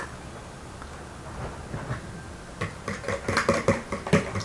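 Eggs being beaten in a plastic bowl with a metal utensil: a few faint clicks at first, then, a little past halfway, a quick run of irregular clicking strokes as the utensil strikes the bowl.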